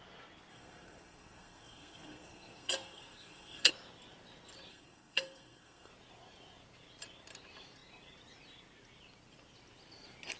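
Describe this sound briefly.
Frost-free yard hydrant's metal lever handle and linkage being worked by hand: scattered sharp metallic clicks and clinks.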